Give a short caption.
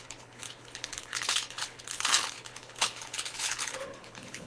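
Plastic-foil wrapper of a Panini Prizm trading card pack crinkling in the hands as the pack is opened.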